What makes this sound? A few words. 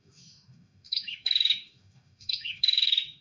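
tailorbird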